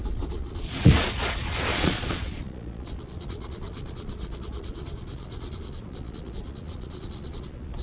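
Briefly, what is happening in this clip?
Graphite pencil shading on sketchbook paper: quiet scratching of quick, repeated hatching strokes.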